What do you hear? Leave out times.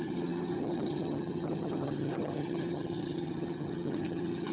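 Older Toyota pickup's engine running as the truck pulls past and drives away.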